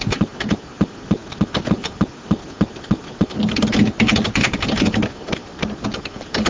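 Typing on a computer keyboard: a quick, uneven run of key clicks as a name is typed in.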